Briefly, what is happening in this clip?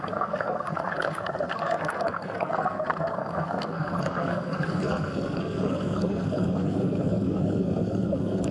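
Water rushing and gurgling past an underwater camera on the hull of a moving pedal boat, heard through the water.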